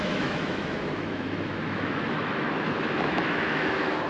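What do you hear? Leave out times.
Street traffic noise: vehicles passing.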